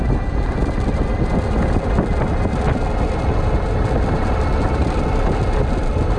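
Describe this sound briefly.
Wind rushing over the microphone and tyre noise from an electric bike being ridden along a path, with a faint steady whine.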